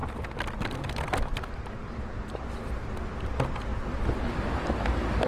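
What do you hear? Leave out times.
Water splashing and trickling.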